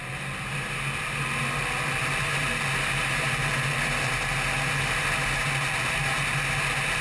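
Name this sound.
motorcycle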